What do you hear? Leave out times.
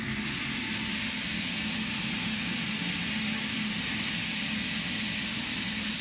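Steady machinery noise of a running PP/PE plastic recycling pelletizing line: a continuous hum under a strong hiss, slowly getting a little louder.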